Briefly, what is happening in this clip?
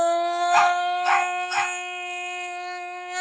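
A small dog howling.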